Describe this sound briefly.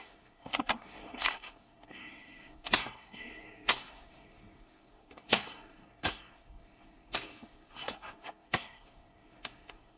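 Repeated chopping strikes of a hand-held tool against a tree.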